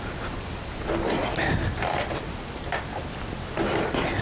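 Cold kick-start-only Harley-Davidson big-twin chopper being kicked over: several short, faint scrapes and clunks of the kick-start lever and the engine turning over without firing.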